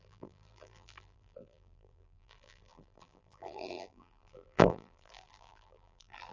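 People drinking: sipping and slurping through a straw and swallowing, with scattered small clicks and one sharp knock a little after four and a half seconds in.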